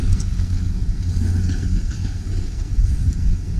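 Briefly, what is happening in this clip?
Skis scraping and carving over packed snow while wind buffets the action camera's microphone with a heavy rumble.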